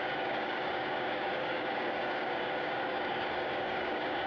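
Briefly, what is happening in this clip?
Clausing Colchester 8031 engine lathe running under power: a steady mechanical hum with several steady whining tones, the sound of its gears turning.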